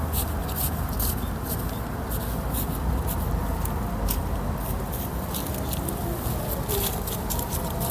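Hands scratching and pressing loose potting soil in black plastic polybags: a run of short scratchy rustles and plastic crinkles, busier near the end, over a steady low background rumble.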